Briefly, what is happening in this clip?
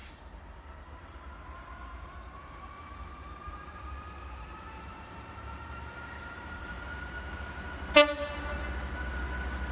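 Train approaching and passing.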